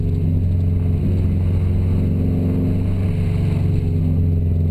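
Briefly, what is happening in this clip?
Subaru Forester XT's turbocharged flat-four engine heard from inside the cabin, its pitch climbing and falling again and again as it is revved through the gears. Steady road and tyre noise lies under it.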